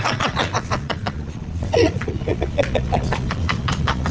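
People laughing in quick rapid bursts, with a short voiced sound about two seconds in, over a steady low hum.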